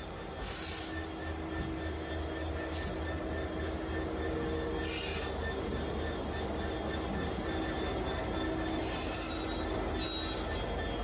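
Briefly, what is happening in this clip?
Diesel locomotive running on a heritage line, its low rumble growing steadily louder as it comes closer, with several brief high-pitched noises from the wheels or brakes.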